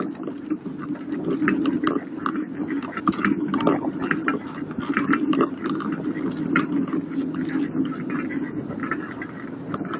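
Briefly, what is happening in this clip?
Bicycle rolling over an asphalt path, heard from a camera mounted on the bike: a steady rumble of tyres on the surface with frequent rattling clicks from the bike and its mount.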